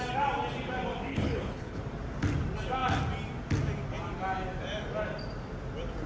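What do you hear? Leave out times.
Basketball bouncing on a gym floor: a few sharp dribbles.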